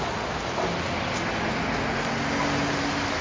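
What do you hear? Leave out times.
Steady road traffic noise, an even rumble and hiss of passing vehicles with no single one standing out.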